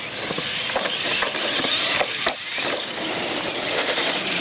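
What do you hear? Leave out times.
Radio-controlled monster trucks racing on concrete.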